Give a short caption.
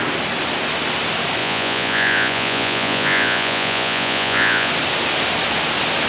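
Outdoor background: a steady, even hiss.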